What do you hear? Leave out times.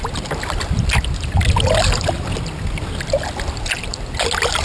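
Water sounds around a moving kayak: a few short, irregular splashes and drips, as from paddle strokes, over water lapping at the hull and a low steady rumble.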